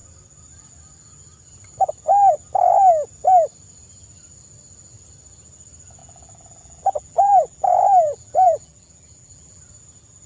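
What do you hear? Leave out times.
Spotted dove cooing.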